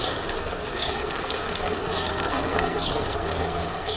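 Steady trickle of running water, with short high chirps that fall in pitch and recur about once a second.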